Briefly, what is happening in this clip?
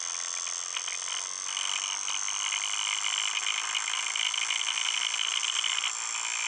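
Homemade reed-switch motor running with a rapid, steady buzz of reed-switch clicks.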